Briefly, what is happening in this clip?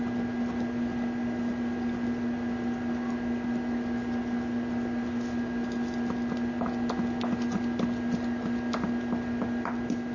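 Chef's knife chopping soft vegetarian sausage links on a plastic cutting mat.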